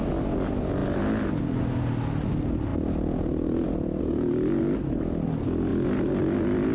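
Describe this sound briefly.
Dirt bike engine ridden at race pace.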